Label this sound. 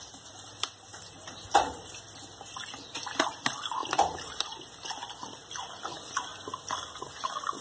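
liquid pouring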